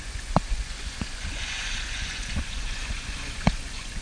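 Water rushing past the bow of a sailboat under way, with wind rumbling on the microphone and a few short knocks, the sharpest about half a second in and near the end.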